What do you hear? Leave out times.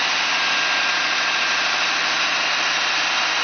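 Caterpillar 3116 inline-six diesel of a 1998 GMC C7500 running steadily at idle while it drives the Galbreath container handler's hydraulic lift arm.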